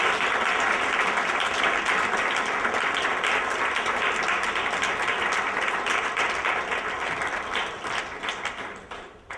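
Audience applauding, the clapping fading and stopping about nine seconds in.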